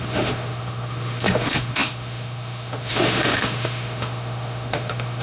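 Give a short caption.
Small metal clicks and taps at uneven intervals as an Allen wrench and needle-nose pliers work tiny hex screws and nuts on an aluminium display case, over a steady low hum.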